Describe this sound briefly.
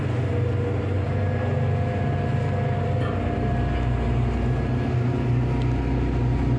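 Steady, loud drone of ship's machinery, a low hum with steady tones.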